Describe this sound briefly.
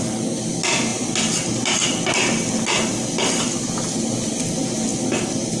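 Wooden spoon stirring spaghetti in an aluminium pot, knocking and scraping against the pot's sides in irregular clacks.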